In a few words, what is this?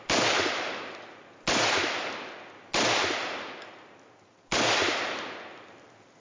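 rifle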